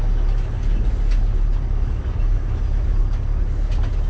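Vehicle with dog boxes on the back driving along a rough dirt track: a steady heavy low rumble of engine, road and wind, with scattered sharp knocks and rattles.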